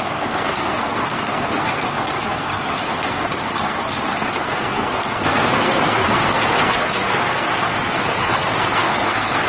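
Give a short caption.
Rain falling steadily, with many close drops ticking.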